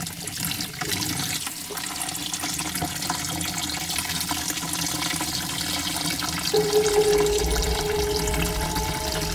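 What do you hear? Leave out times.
Shower water running steadily.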